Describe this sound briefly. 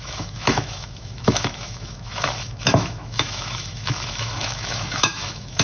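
Gloved hands kneading and mixing a moist filling of glass noodles, mushrooms and herbs in a glass bowl.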